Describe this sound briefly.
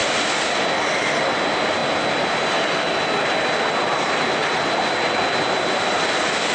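Steady din of a busy exhibition hall, a constant even rush of machinery and air noise with a thin high whine throughout.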